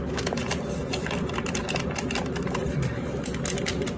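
Crinkling of a Swiss Miss hot cocoa packet being squeezed and handled, a quick irregular run of small crackles.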